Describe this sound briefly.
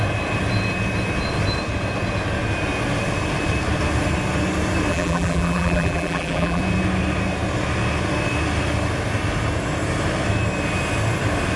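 Large Liebherr R974 hydraulic excavator's diesel engine running steadily under load as it digs and swings, a low hum with a steady high whine over it.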